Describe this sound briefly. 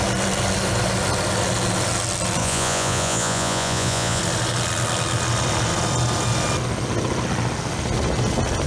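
Helicopters running close by: steady rotor and engine noise with a low hum of engine tones.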